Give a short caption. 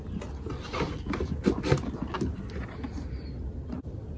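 Vintage Coach leather handbag being handled: smooth leather rubbing and scuffing under the hands in short, irregular strokes.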